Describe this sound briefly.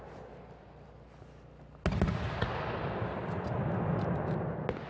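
Aerial firework shells bursting. The echo of an earlier burst dies away.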